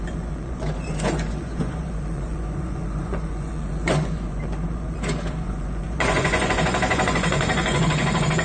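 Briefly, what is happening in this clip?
JCB 3DX backhoe loader fitted with a hydraulic breaker.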